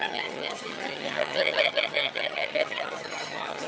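Indistinct conversation and chatter around a restaurant table, with no clear words standing out.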